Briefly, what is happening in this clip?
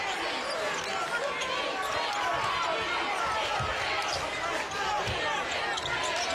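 Basketball dribbled on a hardwood court over steady arena crowd noise, with many voices blending together.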